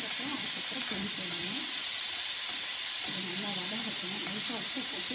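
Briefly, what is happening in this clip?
Chopped shallots, tomatoes and green chilli dropped into hot oil in a cast-iron kadai, sizzling loud and steady.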